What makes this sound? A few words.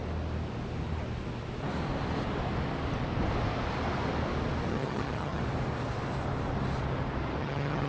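surf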